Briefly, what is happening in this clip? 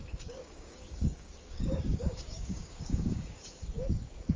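Birds chirping now and then over low rustling and thumps as a nylon cast net is handled and gathered for a throw.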